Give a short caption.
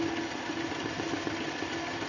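Sewing machine running steadily in free-motion embroidery, stitching a satin fill, with a constant hum.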